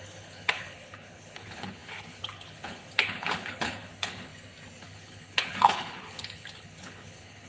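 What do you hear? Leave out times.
A plastic ladle stirring potato chunks and chicken in broth in a stainless steel pot: liquid sloshing, with scattered knocks of the ladle against the pot.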